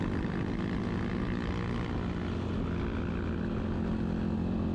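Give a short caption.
Kawasaki KLX 150 trail motorcycle's single-cylinder engine running steadily under way on a gravel road. Its pitch slowly rises and falls with throttle and speed.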